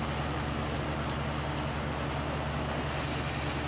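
Steady rushing hiss of a bench-mounted oxygen-propane lampworking torch flame heating a borosilicate glass rod, over a steady low hum; the hiss grows a little brighter about three seconds in.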